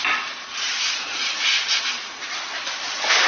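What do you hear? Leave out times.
Gloved fingers rubbing metallic paste wax into a tubular metal chair frame: a quiet, repeated brushing hiss of short strokes.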